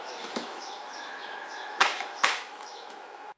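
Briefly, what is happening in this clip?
Several sharp knocks of hard objects on a tile floor.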